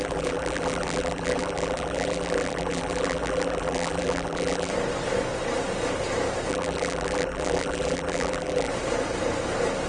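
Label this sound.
machine hum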